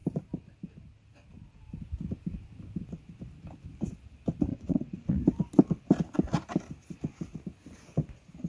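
A run of irregular light knocks and taps, several a second, with a few louder knocks about midway and near the end.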